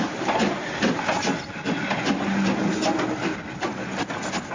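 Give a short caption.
LNER Thompson B1 4-6-0 steam locomotive No. 61264 moving off slowly under steam.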